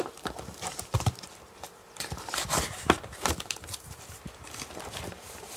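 Cardboard parcel in a plastic mailer being handled and opened: irregular knocks, taps and scrapes of the box and its wrapping.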